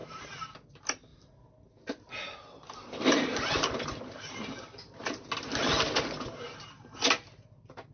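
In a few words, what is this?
lawnmower engine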